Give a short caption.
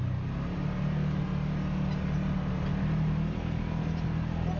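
Side-by-side utility vehicle's engine running, heard from inside the cab.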